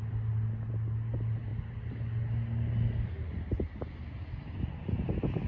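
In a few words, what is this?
engine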